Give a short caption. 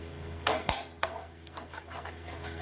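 Metal spatula scraping and stirring onion-garlic paste as it fries in an aluminium kadhai, the paste being cooked until it changes colour.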